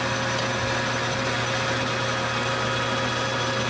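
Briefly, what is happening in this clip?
Metal lathe running steadily, its motor and gears giving a constant hum and whine while it turns down an aluminium handle.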